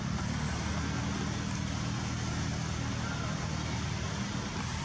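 A low, steady engine rumble, like a motor vehicle running nearby.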